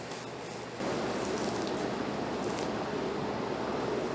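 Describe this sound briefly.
Masking tape being peeled off car paint, a light crackling hiss.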